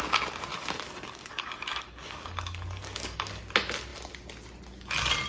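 A plastic freezer bag of pecans crinkling as nuts are handled and scooped out, with scattered light clicks. A louder rustle comes near the end.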